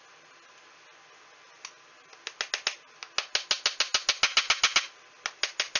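Small hammer driving nails through a scrap-wood support strip into a mahogany chair's seat rail: a fast run of light, sharp strikes, about five a second, starting about two seconds in, with a brief pause near the end.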